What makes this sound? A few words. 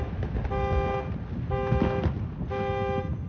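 car alarm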